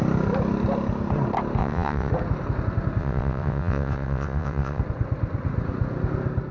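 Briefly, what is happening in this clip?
Motorcycle engine running steadily while riding.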